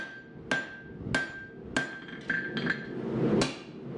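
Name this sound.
forging hammer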